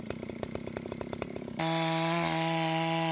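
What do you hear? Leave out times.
Husqvarna 281 XP two-stroke chainsaw ripping lengthwise through a squared log at full throttle.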